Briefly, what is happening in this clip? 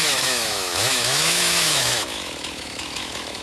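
Two-stroke gasoline chainsaw revved up and down several times.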